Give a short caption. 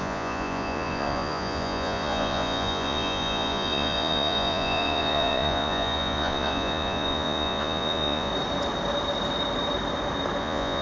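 Train arriving behind a ČD class 380 electric locomotive, its wheels squealing on the curved station track in several steady high tones over a continuous low rumble.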